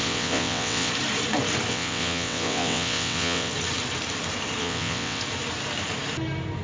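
Sliced onions sizzling as they fry in oil in a nonstick kadai while being stirred with a wooden spatula, cooking until they turn brown. The sizzle cuts off suddenly about six seconds in.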